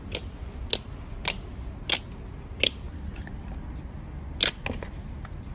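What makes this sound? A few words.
slime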